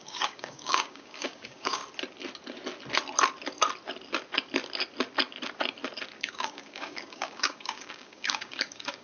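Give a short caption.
Close-miked biting and chewing of a canelé, its crisp outer crust crunching in a dense run of small crackles.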